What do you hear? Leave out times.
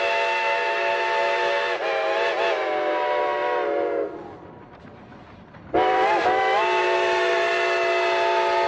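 Shay geared steam locomotive's chime steam whistle blowing long blasts.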